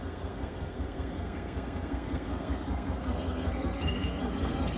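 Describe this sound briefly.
NSW 421 class diesel locomotive 42103 running slowly through a station yard.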